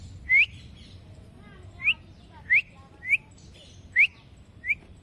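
Rose-ringed parakeet giving six short, sharp rising chirps at uneven intervals.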